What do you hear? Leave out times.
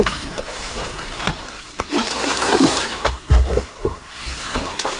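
Hooked tarpon thrashing and jumping at the surface beside a small boat: repeated, uneven splashing and sloshing water, with a few sharp knocks.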